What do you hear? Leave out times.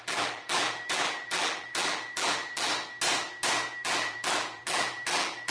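Body hammer striking a thin sheet-steel patch panel clamped over a hammer form, tightening the radius of its formed edge.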